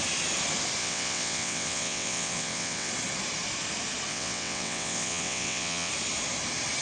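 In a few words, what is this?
pressure washer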